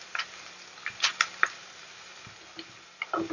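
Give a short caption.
Spatula stirring and scraping through onion masala frying in oil in a nonstick kadai, faint, with soft wet squishes and scattered small clicks and pops from the frying.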